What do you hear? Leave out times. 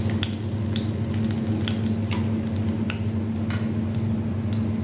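Bata fish, fried brown, sizzling and crackling steadily in hot mustard oil in a kadai, with a slotted spatula scraping in the pan as the fish are lifted out.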